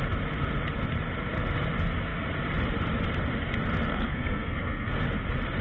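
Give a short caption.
Honda CBR1000RR's inline-four engine running at steady revs while cruising, mixed with heavy wind rush on the onboard microphone.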